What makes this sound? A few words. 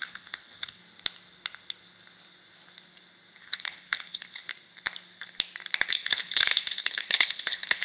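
grater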